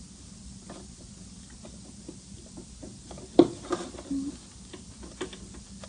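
Light clicks and taps of fingers working at the needle clamp and presser foot of a sewing machine jammed with knotted thread, with one sharper click nearly three and a half seconds in.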